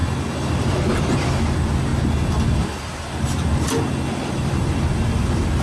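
Steady low mechanical hum of Mitsubishi Electric VRF outdoor air-conditioning units running, with a single sharp knock about four seconds in.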